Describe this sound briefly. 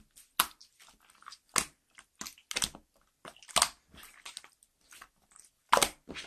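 Clear slime being stretched and squeezed by hand, giving irregular sticky pops and crackles.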